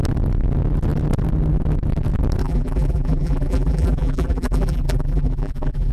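VAZ 2114 hatchback heard from inside the cabin, driving hard over a rough dirt track: loud road rumble under a steady engine note, with frequent sharp knocks and clicks from bumps and gravel striking the body, more of them in the second half.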